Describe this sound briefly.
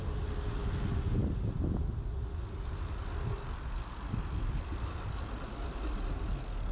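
Steady low wind rumble on the microphone of a moving bicycle.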